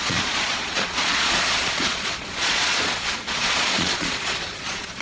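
White packing stuffing crumpling and rustling in repeated bursts as it is pulled out of a leather tote, with a sharp knock near the end.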